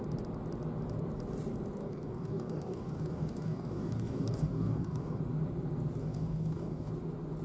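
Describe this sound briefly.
A car's engine and road noise heard from inside the cabin while driving.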